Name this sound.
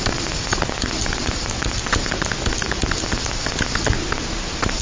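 stylus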